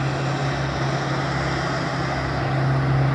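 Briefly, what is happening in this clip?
A steady low engine drone from a motor out of sight.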